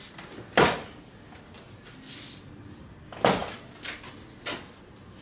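Bike parts and packaging being handled and set down, with a sharp knock about a second in and another partway through, followed by two lighter knocks.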